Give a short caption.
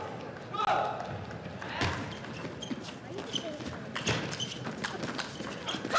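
Table tennis rally.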